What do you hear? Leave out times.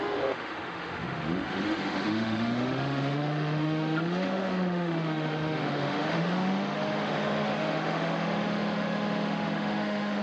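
Off-road 4x4 engines revving hard while driving through mud, the engine note rising and falling with the throttle. The sound changes abruptly a few times as one vehicle gives way to another.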